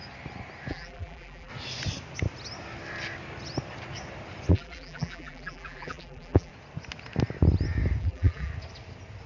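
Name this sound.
rooster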